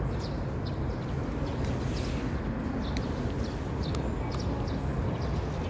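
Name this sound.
train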